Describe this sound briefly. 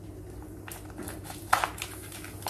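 Scissors snipping through a plastic litter-bag liner, the plastic crinkling, in a run of irregular snips.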